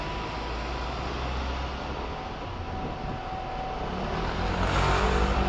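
Street traffic heard from outside a moving vehicle: a steady low engine hum over road noise, swelling louder about four and a half seconds in as a red double-decker bus passes close alongside.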